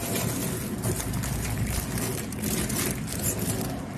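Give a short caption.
Dense, irregular crackling and crinkling as a crisp, breadcrumb-coated fried potato ball is broken open by hand.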